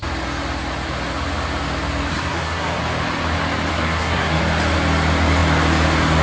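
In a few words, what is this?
ATV engine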